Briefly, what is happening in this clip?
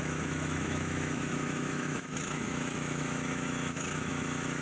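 Engine-driven welding generator (welding plant) running steadily at a constant speed while stick-welding a steel pipe.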